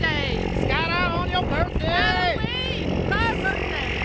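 Excited talking over a steady low engine hum.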